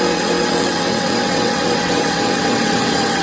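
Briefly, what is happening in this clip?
Wire cup brush on a small die grinder scrubbing rust off the sheet-metal seam of a car's inner wheel well.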